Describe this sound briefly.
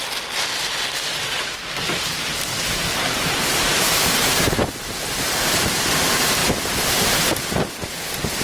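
Heavy rain and strong gusting downburst wind in a desert storm, making a dense rushing noise that swells and eases with the gusts.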